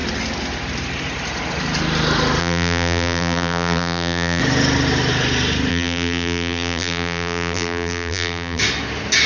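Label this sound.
engine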